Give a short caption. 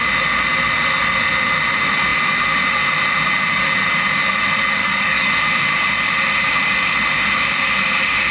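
RC model jet's turbine engine whining at high power, heard from a camera on the airframe, through the takeoff and climb-out.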